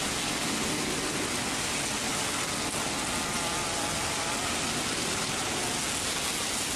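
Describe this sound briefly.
Honey bees buzzing around their hive: a faint, steady hum with a few wavering tones, over an even hiss.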